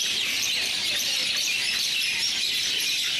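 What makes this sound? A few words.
myna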